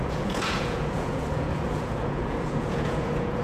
A departing and leaving train at the train station
Schwäbisch Gmünd, Germany, May 2014